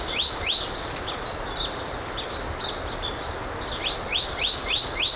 early morning, In the bush, Various bird calls, Insect noise, Stream sound